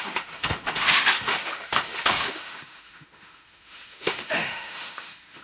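Northern pike thrashing and splashing as it is hauled up through an ice-fishing hole, with a loud, messy commotion and a few sharp knocks.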